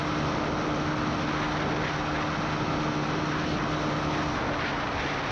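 Suzuki Raider 150's single-cylinder four-stroke engine running steadily at cruising speed, under heavy wind rush over the microphone.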